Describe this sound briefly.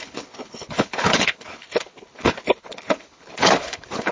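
Tools and equipment being shoved around and set down on a concrete floor: irregular knocks, clunks and clatters of metal and plastic objects with short pauses between.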